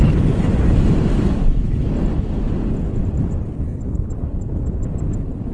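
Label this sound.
wind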